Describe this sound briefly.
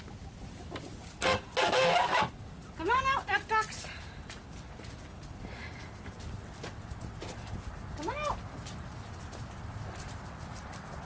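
Chickens calling in a backyard run.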